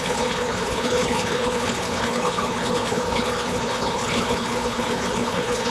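Aquarium filtration running: a steady trickle and splash of moving water, over a faint steady pump hum.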